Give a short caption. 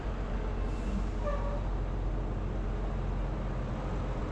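Parked semi-trucks' diesel engines idling: a steady low drone with a few faint clicks over it.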